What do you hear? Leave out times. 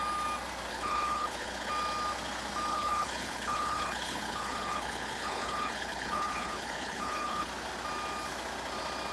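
Heavy cab-over crane truck reversing.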